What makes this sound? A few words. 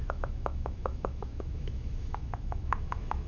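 clicks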